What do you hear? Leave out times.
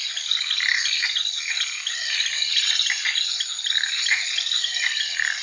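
Dense wetland chorus of frogs and insects calling over one another.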